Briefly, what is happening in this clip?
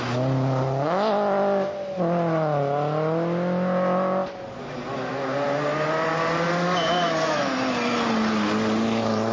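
Hillclimb racing hatchbacks driven hard one after another, their engines revving high and dropping back again and again as they change gear and brake for the bends.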